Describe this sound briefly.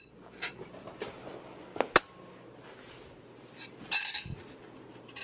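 An eating utensil clinking and scraping against a dish in short, sudden strokes.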